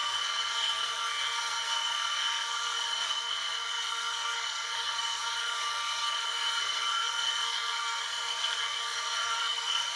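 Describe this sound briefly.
Electric motor of an oil friction-test rig turning a shaft against a metal sample loaded through a lever with 1 kg, giving a loud, steady high whine of oil-lubricated metal-on-metal rubbing over a low motor hum.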